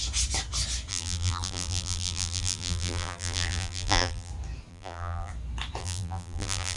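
Yellow felt-tip marker scribbling on paper, faint quick back-and-forth strokes, several a second; the scribbling stops about four seconds in and starts again briefly near the end.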